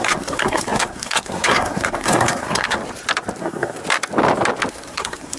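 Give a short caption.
Split firewood being loaded and stacked by hand in a pickup truck bed: irregular knocks and clunks of wood on wood and on the bed, over a steady hiss of rain.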